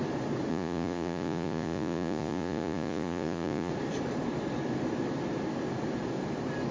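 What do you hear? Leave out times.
Airliner cabin noise inside an Airbus A320-232 during its descent: the steady rush of air and the hum of its IAE V2500 turbofan engines, heard from a seat beside the wing, with a thin steady high tone running above it.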